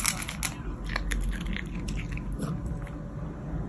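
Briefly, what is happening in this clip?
Miniature Pinscher crunching dry kibble from a stainless steel bowl.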